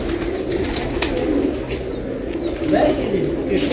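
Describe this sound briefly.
Domestic pigeons cooing from the loft, a continuous overlapping chorus of many birds.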